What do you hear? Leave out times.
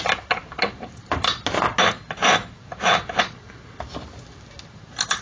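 Metal clinks and knocks of tools and the chainsaw's centrifugal clutch being worked loose and lifted off the crankshaft, irregular throughout.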